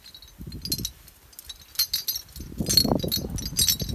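Metal climbing gear clinking, carabiners and protection jingling on a harness rack in short, scattered chinks. From about two and a half seconds in, a low rumbling noise grows louder underneath.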